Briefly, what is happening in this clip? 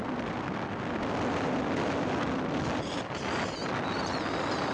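Steady vehicle engine and road noise from travelling along a highway, with wind buffeting the microphone.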